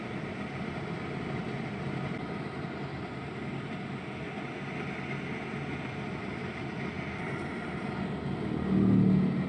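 Steady road and engine noise heard inside a car's cabin while driving on a highway. Near the end a louder, low swell rises for under a second.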